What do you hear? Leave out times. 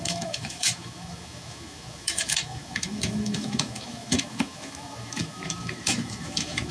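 Scattered light clicks and taps at irregular intervals from hands handling an opened portable CD player's plastic case and small loose screws on a tabletop.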